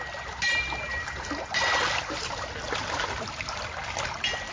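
Shallow stream water running and trickling over stones, a steady wash of noise with a brief louder rush of water about two seconds in.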